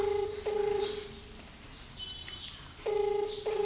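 Ringback tone from a mobile phone on speaker: two double rings, each a pair of short low beeps, about three seconds apart. It means the called number is ringing and has not yet been answered.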